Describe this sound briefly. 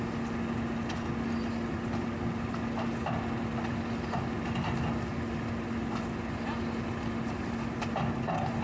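A vehicle engine idling with a steady low hum, joined now and then by single sharp knocks, a few louder than the rest.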